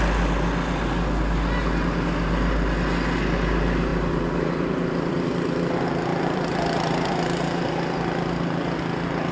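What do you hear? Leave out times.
Snowblower engine running at a steady pitch, with a pickup plow truck driving past.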